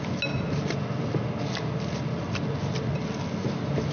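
Gloved hands kneading and squeezing a minced-meat mixture in a bowl: faint soft squishing and rustling with small irregular ticks. About half a second in, a light click briefly rings.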